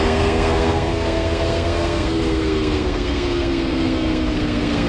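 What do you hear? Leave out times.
Aprilia Tuono V4 Factory's V4 engine at racing speed, its pitch climbing under acceleration and dropping at each gear change.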